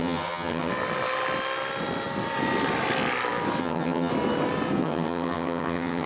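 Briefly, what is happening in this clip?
Align T-Rex 700 radio-controlled helicopter flying manoeuvres.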